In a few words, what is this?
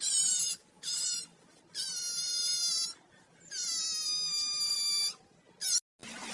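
animal call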